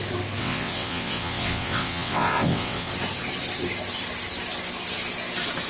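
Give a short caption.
Steady kitchen hiss with a low hum under it. Three short handling knocks break it as dough is stretched over a metal baking pan.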